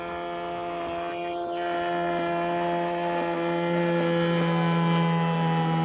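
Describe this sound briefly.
Petrol engine and propeller of a radio-controlled P-40 Warhawk scale model airplane running steadily in flight, a constant droning tone.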